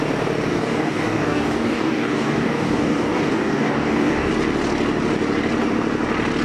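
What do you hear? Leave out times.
Class 14 diesel-hydraulic locomotive D9531 running under full power on a climb, its Paxman diesel engine loud and steady.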